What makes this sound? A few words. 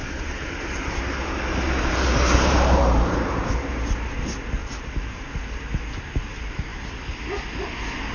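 car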